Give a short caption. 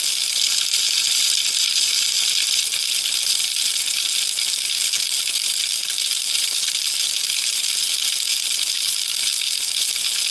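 Steady underwater crackling hiss picked up by a submerged camera, a dense run of fine clicks.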